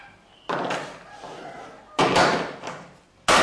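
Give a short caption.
A series of about five loud, sudden knocks and thumps, each dying away briefly in the room.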